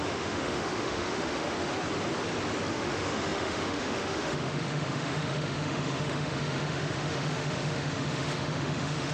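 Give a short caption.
Steady rush of sea water along a moving ship's hull with wind buffeting the microphone.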